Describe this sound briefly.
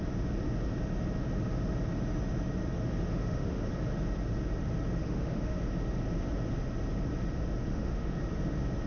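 Helicopter in flight heard from inside the cabin: a loud, steady drone of engine and rotor with a few faint, steady whining tones above it.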